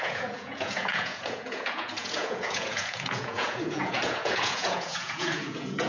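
Backgammon checkers and dice clicking on the board as moves are played, a string of sharp clicks with the loudest about half a second in.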